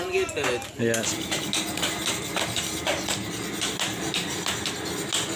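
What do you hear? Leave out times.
Several cleavers chopping goat meat and bone on wooden cutting boards.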